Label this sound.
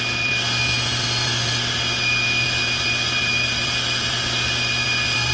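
table saw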